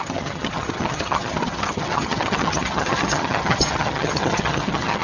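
Hooves of horses drawing a carriage clip-clopping at a walk, a dense run of knocks that grows louder about halfway through.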